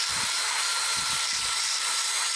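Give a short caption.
Electric drill with a small abrasive disc in its chuck, running at high speed and grinding into a wooden carving. It gives a steady high whine over the scratch of the disc on the wood, and the whine steps to a new pitch a few times.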